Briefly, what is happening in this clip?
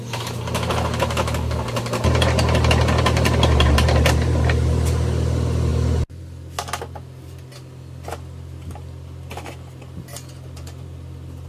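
A table saw in three edited stretches.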